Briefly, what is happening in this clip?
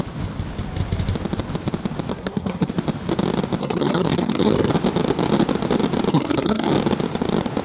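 Fireworks display going off: a dense, continuous stream of small bangs and pops from fountains and bursting shells.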